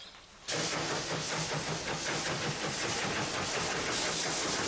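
Steam locomotive hissing loudly, with a rapid pulsing through the hiss; the sound starts abruptly just under a second in.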